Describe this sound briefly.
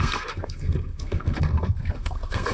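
Stage handling noise: heavy cloth rustling and irregular knocks and scrapes as a wooden crate is moved about.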